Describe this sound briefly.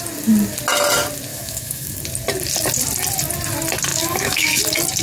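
Whole garam masala spices sizzling in hot oil in a large metal kadai.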